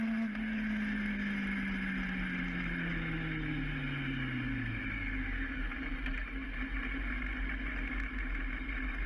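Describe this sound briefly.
Honda Hornet motorcycle engine slowing down.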